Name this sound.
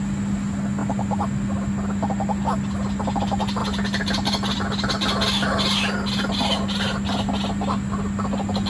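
waterhen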